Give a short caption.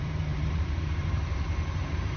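Fire truck engine running, heard from inside the cab as the truck drives slowly: a steady low drone.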